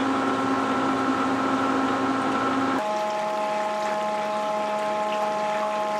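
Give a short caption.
Small water pump running in a sink of water: a steady motor hum over churning water.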